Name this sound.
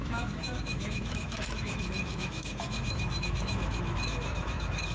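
machinery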